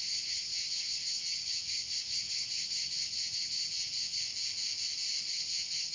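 Crickets chirping in a rapid, even pulse of about five chirps a second. Near the end the chirping cuts off as a low hum comes in.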